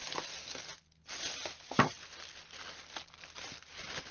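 Clear plastic bags crinkling and rustling as they are rummaged through, with a sharp knock about two seconds in.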